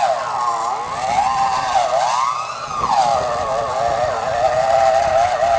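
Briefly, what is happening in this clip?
Electric hand mixer running on its lowest speed, its beaters churning a thick cream cheese and whipped-topping mixture.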